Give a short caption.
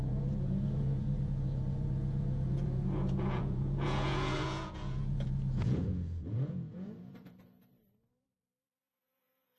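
Honda CRX's swapped H22 four-cylinder engine running, heard from inside the cabin.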